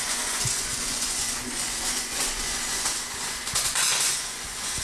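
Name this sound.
welder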